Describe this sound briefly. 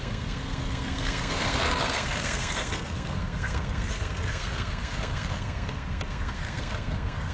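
Small electric RC truck with a brushed motor driving over a dirt field, with steady wind rumble on the microphone.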